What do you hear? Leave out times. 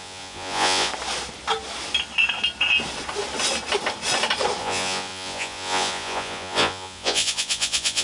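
Clicks and knocks of plastic and metal as a 1 lb propane cylinder is uncapped and fitted into a portable propane heater.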